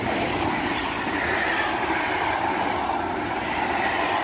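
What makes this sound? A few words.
freight train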